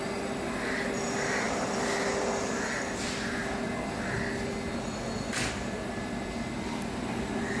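Steady hum and machinery noise of a Vande Bharat Express electric trainset standing at a platform, with one sharp click a little before five and a half seconds in.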